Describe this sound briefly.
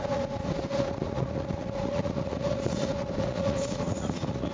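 A double-stack container train hauled by a WDM-series diesel locomotive passes close alongside: a continuous rush of wheel clatter and wind from the wagons, with a steady high tone held over it.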